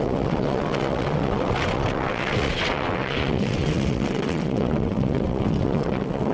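Wind buffeting the phone's microphone on a speedboat running at speed, over the steady rush of the hull and engine through the water, with a brighter hiss of spray about two seconds in.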